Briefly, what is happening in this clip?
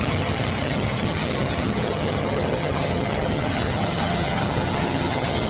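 Tennant T12 ride-on floor scrubber running as it drives: a steady hum and rush from its motors, with a low tone that fades in and out.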